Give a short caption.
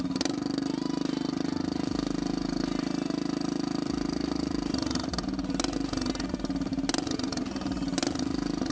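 Riding tractor mower's engine running steadily through a homemade dual exhaust with no stock muffler, with a few sharp cracks over it.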